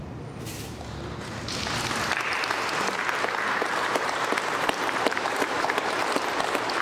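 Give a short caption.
Congregation applauding.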